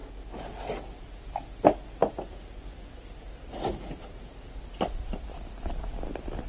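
Split firewood pieces knocking together as they are picked up off a sled and gathered into an armload: a handful of sharp wooden knocks, the loudest about one and a half seconds in.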